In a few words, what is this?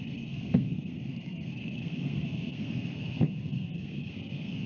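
fireworks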